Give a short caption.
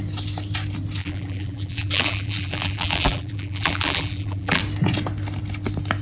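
Folded paper manual and leaflets handled by hand: faint rustling and crinkling of paper, with scattered small ticks as sheets are flipped and snapped flat.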